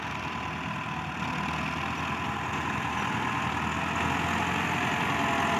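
Massey Ferguson 385 tractor's four-cylinder diesel engine running steadily under load while its front blade pushes sand, growing gradually louder as it comes closer.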